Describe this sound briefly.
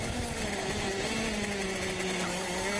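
TM two-stroke racing kart engine at full race pace, heard onboard, its pitch climbing along the straights and dropping as the kart slows for the corners, again and again.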